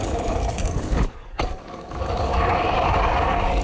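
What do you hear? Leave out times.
Kick scooter's wheels rolling fast on asphalt: a steady scraping roar, with wind rumbling on the microphone.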